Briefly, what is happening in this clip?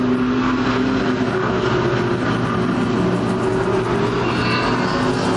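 Several racing cars' engines running together, a steady loud drone of overlapping engine notes.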